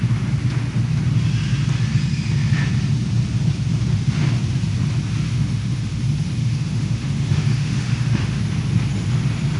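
A low, steady rumble with faint hiss above it: background room noise with no speech or singing.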